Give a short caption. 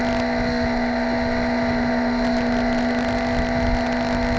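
Steady electrical hum and hiss, several fixed tones over an even noise, unchanging throughout.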